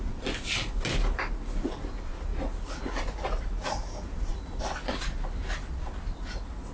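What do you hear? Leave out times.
Handling sounds of a plastic welding helmet being fitted to a powered-respirator headpiece: scattered clicks and knocks from the helmet and its mounting bracket, with a few short scraping rustles.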